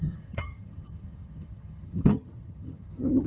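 Metal clinks and knocks from hand work on the truck's front wheel hub and knuckle while a CV axle is swapped. A light clink comes about 0.4 s in, a sharper knock about 2.1 s in, and a rougher stretch of metal-on-metal handling near the end.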